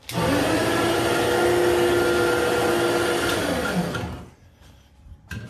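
Electric winch motor running for about four seconds as it moves a chain-hung portable generator onto a cart, its whine rising in pitch as it starts and falling away as it stops.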